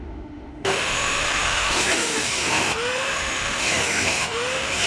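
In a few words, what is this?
power tool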